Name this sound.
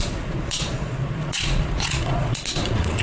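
toy crane winch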